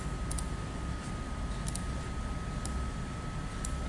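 Computer mouse clicking: sharp short clicks, some in quick pairs, roughly a second apart. Under them runs a steady thin whine and a low hum of recording noise.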